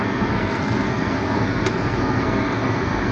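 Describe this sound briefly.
A 1997 Cadillac DeVille d'Elegance idling, heard inside its cabin as a steady low hum with an even hiss over it.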